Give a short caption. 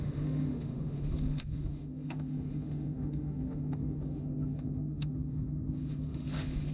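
A boat motor running with a steady low hum, with wind rumbling on the microphone.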